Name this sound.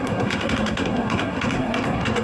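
computer keyboard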